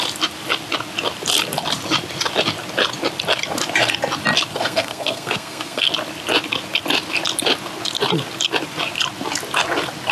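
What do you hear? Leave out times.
People chewing mouthfuls of kimchi and rice close to the microphones: a dense, irregular run of short chewing and biting clicks.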